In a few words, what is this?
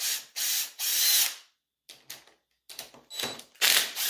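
cordless drill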